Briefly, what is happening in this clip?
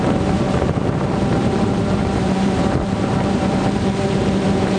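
Quadcopter drone's electric motors and propellers whirring steadily, heard from its onboard camera, with wind buffeting the microphone.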